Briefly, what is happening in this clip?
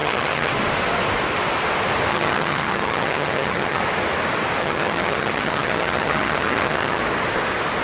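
Fast floodwater of a swollen river rushing past bridge piers, a dense, steady hiss.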